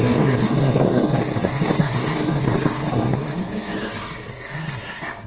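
Corded 10 mm electric drill's motor and gearbox running at speed with the chuck held by hand, on a test run after its worn drive gear was replaced. About four seconds in it is switched off and its whine falls in pitch as it spins down, stopping near the end.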